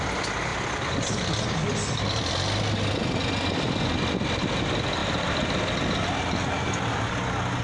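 Heavy truck engine idling steadily, most likely the red race truck beside the camera, with a constant low hum.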